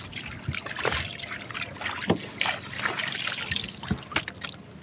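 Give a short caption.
Water sloshing and splashing around a small fishing boat in irregular rushes, with a faint low hum early on and several sharp knocks on the wooden deck.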